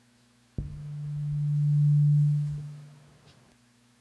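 A low, steady, pure hum that starts with a click about a second in, swells until it is loud, then fades away before the end.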